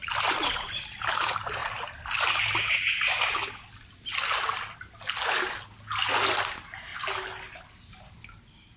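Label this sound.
water splashing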